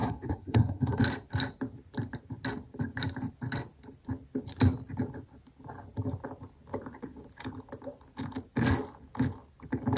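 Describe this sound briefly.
Fingernails tapping and clicking on a small die-cast Hot Wheels dragster and the tabletop while the toy is handled and its wheels turned: an irregular run of light clicks and ticks.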